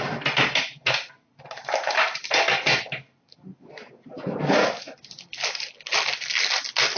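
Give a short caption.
Cardboard packaging of a 2017-18 Upper Deck Premier hockey card box being torn open and crumpled by hand, in irregular rustling and ripping bursts.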